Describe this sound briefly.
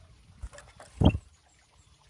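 Ruby-throated bulbul (kutilang emas) calling.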